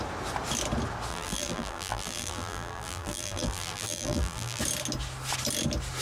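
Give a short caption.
Hand ratchet clicking in a long run of strokes as it turns a 15 mm socket on the upper mounting nut of a rear shock absorber.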